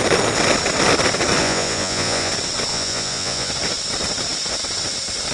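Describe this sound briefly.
A motorcycle on the move, heard as a steady rush of wind and road noise over the microphone with the engine underneath and some crackly buffeting. It eases off for a while in slow traffic.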